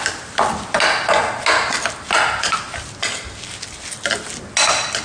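Steel spoon stirring and scraping a crumbly semolina and curd mixture in a glass bowl: a string of short scrapes and clicks of metal on glass, about two or three a second.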